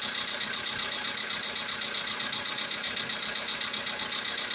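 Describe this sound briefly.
Volkswagen Polo Sedan's 1.6 CFNA four-cylinder petrol engine idling with a rapid, even knock. The knock appeared at about 80,000 km.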